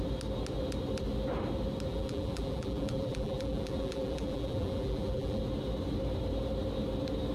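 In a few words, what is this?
hammer taps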